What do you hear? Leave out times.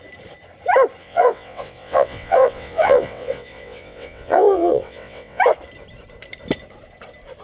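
Several young coonhounds barking up a tree in short, irregular bursts.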